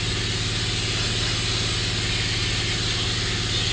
cologne, south, friedenspark, anti sprayer aktion - cologne, sued, friedenspark, anti sprayer aktion
wasserdruckanlage und generatorgeräusche bei der entfernung von graffitis an der burgmauer
soundmap: cologne/nrw
project: social ambiences/ listen to the people - in & outdoor nearfield recordings